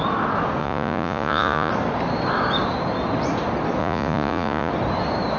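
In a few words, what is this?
crow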